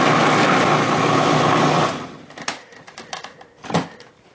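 Food processor motor running at full speed, chopping carrot, onion, red pepper and mushrooms fine, then stopping about two seconds in. A few light clicks and a knock follow as the plastic bowl is handled.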